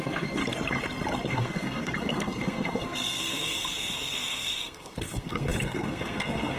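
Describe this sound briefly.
Scuba divers' exhaled bubbles heard underwater: a dense bubbling, crackling water noise.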